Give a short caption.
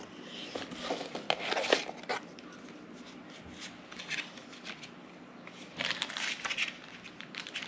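Paper and plastic bubble-wrap packaging being handled and crinkled while a small cardboard box is unpacked.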